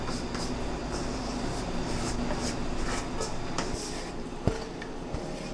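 A steady low machine hum and rumble, with scattered short soft scrapes and taps from a stainless steel mixing bowl and silicone spatula as thick macaron batter is poured and scraped into a piping bag.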